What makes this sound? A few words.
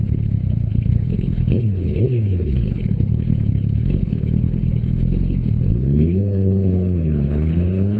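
motorcycle engine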